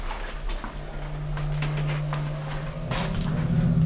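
Footsteps crunching and scuffing over debris on a littered floor, in an irregular series of short clicks, with a steady low hum that comes in about a second in and grows louder near the end.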